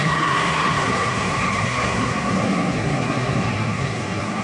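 Steel roller coaster train rolling out of its loading station, a steady rumble with a faint high whine over the first couple of seconds.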